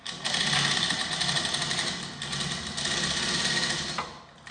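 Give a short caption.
Hand chain hoist (chain fall) lowering a heavy truck radiator, its chain running through the hoist with a fast, steady rattle.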